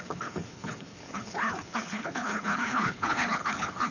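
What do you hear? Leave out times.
Ducks calling.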